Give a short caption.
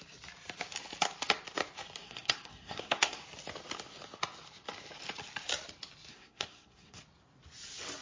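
Thin plastic cups handled and fitted together, crinkling and clicking.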